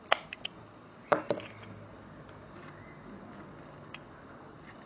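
Sharp metal clicks from an octagonal pocket watch case being worked open with a prying tool: one click near the start, then a louder double snap about a second later.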